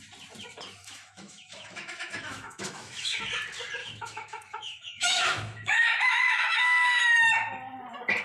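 Cochin bantam chickens clucking softly, then the rooster crows loudly about four and a half seconds in: one long crow held for nearly two seconds, dropping in pitch at the end.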